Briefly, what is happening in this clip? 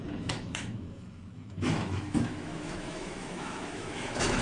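1988 KONE traction elevator heard from inside the car.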